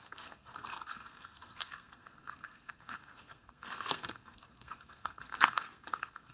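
Crinkling and rustling of plastic and card toy packaging as a Barbie outfit is worked free from its backing card, in irregular crackles with a few sharper ones, the loudest about five and a half seconds in.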